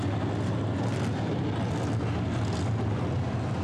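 Semi-late model dirt race cars' V8 engines running hard together at racing speed in a loud, steady drone as the pack laps the track.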